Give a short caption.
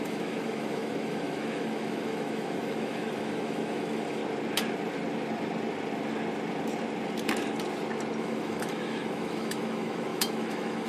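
A handful of sharp metal clicks and taps, spread out, as the margin rack is worked loose from a Smith Corona Skyriter typewriter's carriage with a metal rod, over a steady background hum.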